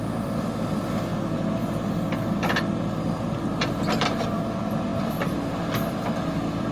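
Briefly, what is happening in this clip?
JCB backhoe loader's diesel engine running steadily while the backhoe arm digs, with a thin steady whine and scattered sharp knocks and scrapes as the bucket works into earth and stone.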